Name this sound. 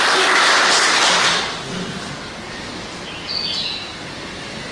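audience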